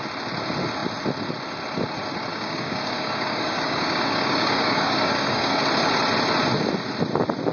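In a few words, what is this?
fire truck engine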